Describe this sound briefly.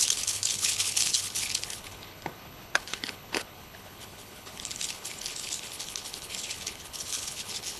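Seasoning shaken from a spice shaker onto a raw whole chicken on a paper plate: a faint, fast rattle of granules pattering down in two spells.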